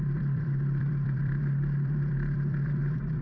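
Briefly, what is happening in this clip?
2019 Can-Am Maverick Trail 800 side-by-side's V-twin engine running under way at a fairly steady pitch, with only small rises and dips in engine speed.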